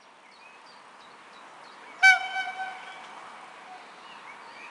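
Locomotive horn from an approaching train, one short single-pitched blast about two seconds in, over a low rail rumble that slowly builds. Birds chirp faintly.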